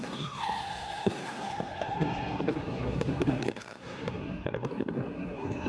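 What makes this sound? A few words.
firework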